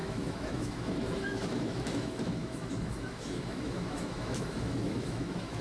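Steady rumble of a 1982 Comet IIM passenger coach running at speed, heard from inside the car: wheels on the rails with a few faint, scattered clicks.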